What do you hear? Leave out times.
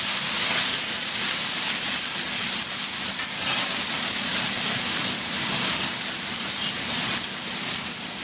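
Yakisoba noodles and cabbage sizzling on a hot griddle, a steady hiss.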